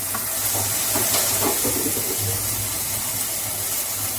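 Curd-and-spice gravy sizzling steadily in a kadai, a constant hiss with a few faint ticks.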